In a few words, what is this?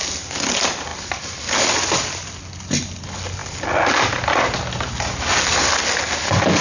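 plastic wrap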